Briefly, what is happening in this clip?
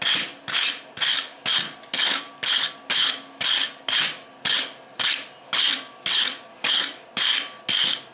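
Blacksmith's hand hammer forging hot steel on an anvil.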